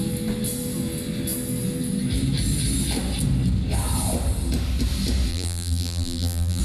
Ketagalan Boulevard, Taipei - against nuclear power
Rock band performing, Sony PCM D50 + Soundman OKM II